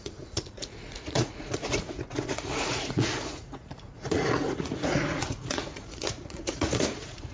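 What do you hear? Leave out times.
Cardboard shipping box being opened and unpacked by hand: taped flaps pulled open with scraping, tearing and sharp knocks, and plastic air-pillow packing rustling and crinkling.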